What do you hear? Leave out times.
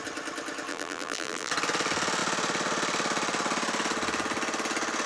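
Honda GX160 single-cylinder petrol engine, governed to run slowly at about 1000 rpm, driving a DC dynamo made from a Flymo hover-mower motor to charge a 12 V vehicle battery.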